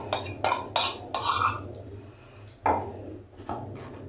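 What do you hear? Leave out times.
Metal spoon scraping and clinking against a steel grinder jar and a steel mesh strainer as thick mint paste is scraped out and pressed through the sieve.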